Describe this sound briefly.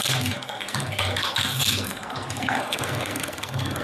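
Meat grinder mincing raw meat: steady rhythmic clicking and low mechanical pulses as the meat is pushed through.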